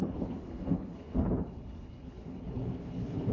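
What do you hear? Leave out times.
Thunder rumbling continuously during a thunderstorm.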